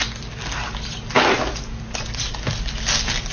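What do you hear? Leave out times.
Foil trading-card pack wrapper crinkling and tearing open in the hands, in short crackling rustles that come and go.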